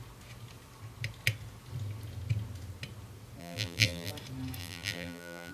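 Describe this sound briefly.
Scattered small clicks and taps of a screwdriver and wire ends being worked into the screw terminals of an amplifier circuit board, irregular, with quiet gaps between them, over a low steady hum.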